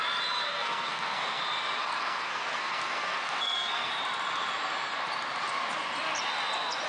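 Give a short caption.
Volleyball rally: the ball being struck and players' shoes squeaking on the sport-court floor.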